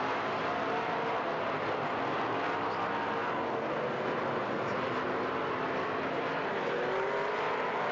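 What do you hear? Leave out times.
Several dirt-track stock car engines running hard at race speed. Their overlapping engine notes rise and fall as the cars circle and pass, loud and unbroken throughout.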